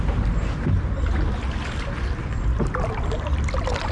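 Water sounds around a kayak: scattered drips and small splashes, with two sharper knocks about one and three seconds in, under a steady low rumble of wind on the microphone.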